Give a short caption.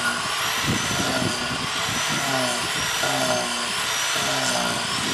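Handheld power tool running under varying load as it is worked into rotted log wood.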